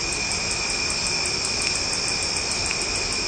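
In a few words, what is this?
snap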